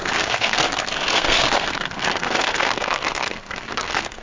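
A clear plastic bag crinkling and rustling as it is handled and pulled open, with a dense run of small crackles that is loudest a second or two in.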